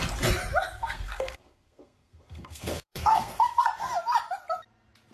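Water splashing as a cat scrambles at the edge of a filled bathtub, then a quick run of laughter past the middle.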